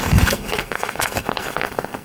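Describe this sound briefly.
Small glossy paper leaflet crackling and crinkling as fingers unfold it, in many quick, irregular little snaps.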